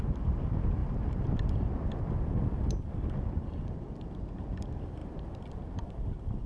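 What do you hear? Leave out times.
Wind rushing over a GoPro camera riding a high-altitude balloon in flight.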